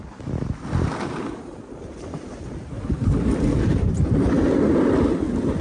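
Wind rushing over the microphone, growing louder about three seconds in.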